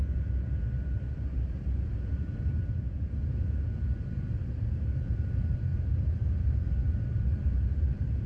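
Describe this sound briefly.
Airliner cabin noise on approach: a steady, deep rumble of jet engines and airflow heard from inside the cabin.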